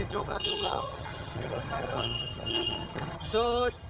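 People talking on a busy city street over traffic noise. A vehicle horn toots briefly about half a second in, and there are two more short beeps in the middle.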